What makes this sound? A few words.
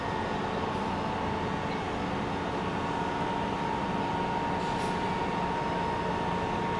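crane machinery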